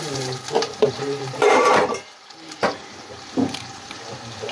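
Sliced onions and carrots frying in an aluminium pot on a charcoal stove, with a light sizzle and a few metal clanks against the pot, the loudest about one and a half seconds in.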